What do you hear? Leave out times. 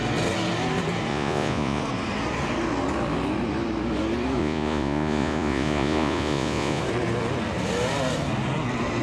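Sidecar motocross engines running hard, their pitch rising and falling as the outfits are revved through the turns on loose dirt.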